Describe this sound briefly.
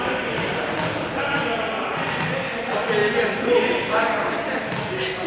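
People talking in a large sports hall, with frequent short thuds and bounces against the floor.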